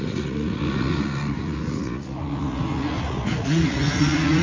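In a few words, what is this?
dirt bike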